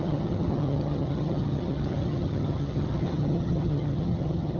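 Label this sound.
thunder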